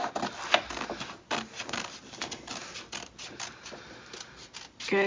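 Small red-handled scissors snipping through a paper craft sheet in a run of short, irregular cuts.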